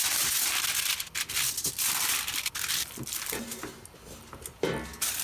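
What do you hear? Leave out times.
Aluminium foil crinkling and rustling in several bouts as a folded strip is handled and shaped into a lifting sling, with a few sharp clicks.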